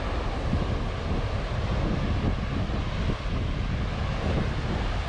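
Wind buffeting the microphone over the steady rush of heavy Atlantic surf breaking on rocks.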